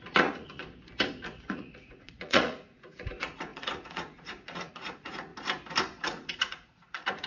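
Hand ratchet with a 4 mm Allen socket clicking as it loosens a tank-cover bolt: a few separate louder clicks in the first three seconds, then quick uneven runs of clicks.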